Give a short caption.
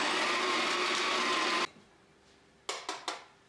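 Kitchen sounds.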